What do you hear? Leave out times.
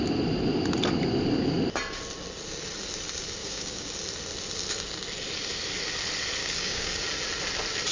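Thin pork slices sizzling and frying in a cast-iron pot on a portable gas stove, stirred with tongs and a spatula, as a steady high hiss.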